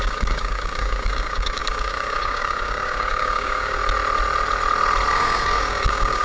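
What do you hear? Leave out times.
Go-kart engine running hard on track, its pitch rising and falling over and over as the kart accelerates out of corners and slows into them. A heavy low rumble lies underneath throughout.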